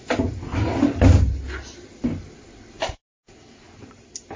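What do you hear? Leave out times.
Kitchen handling noises while working at a dough board: a few light knocks and clatters.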